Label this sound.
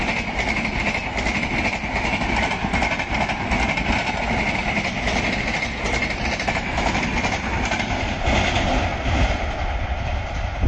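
train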